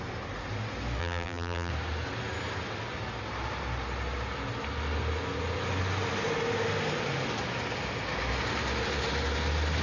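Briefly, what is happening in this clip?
Diesel engine of a Renault Kerax 370 DCi 8x4 concrete mixer truck driving up close.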